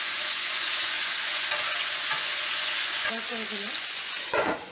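Cauliflower florets and potato pieces sizzling in hot oil in a nonstick frying pan, stirred at first with a wooden spatula. About four and a half seconds in come a few sharp clatters as a glass lid is set on the pan.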